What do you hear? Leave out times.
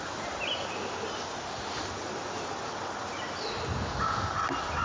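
Outdoor ambience with a few faint, short bird chirps.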